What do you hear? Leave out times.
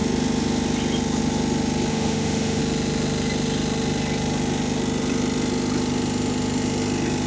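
Steady mechanical hum of an aquarium pump running, a few fixed low tones over a faint hiss.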